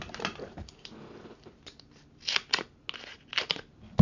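Foam adhesive and its paper backing being handled: scattered rustles, crinkles and small clicks, with a loud thump near the end.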